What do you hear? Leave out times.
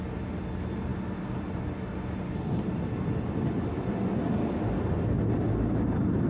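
Space Shuttle orbiter Discovery gliding in unpowered on final approach, no engine running.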